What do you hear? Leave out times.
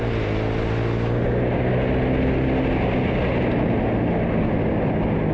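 Motorcycle engine running as it is ridden, its pitch rising and falling with speed.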